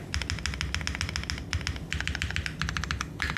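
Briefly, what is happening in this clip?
Typing on a mechanical keyboard with vintage Cherry MX Black linear switches lubed with Stem Cream, in an aluminium plate with GMK keycaps.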